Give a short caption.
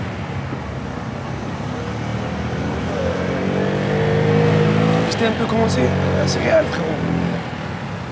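Motor scooter engine running under way, its pitch rising and falling in several surges as it accelerates and eases off.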